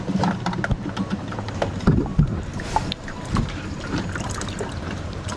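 Small boat in shallow water: irregular knocks and clicks against the hull and water sloshing as a pole is worked in the water. A low steady hum runs underneath, and a few heavier thuds come in the middle.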